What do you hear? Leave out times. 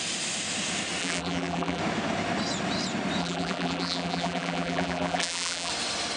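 Two diesel locomotives hauling a narrow-gauge grain train, their engines running hard as the train accelerates past, with the rumble of wagons on the rails.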